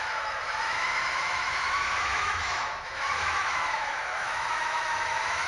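Whine of a 1:5 scale FG RC car's electric drive, a Plettenberg Dinator motor, rising and falling in pitch with the throttle as the car is driven and drifted. It dips briefly about two and a half seconds in as the throttle comes off, then picks up again.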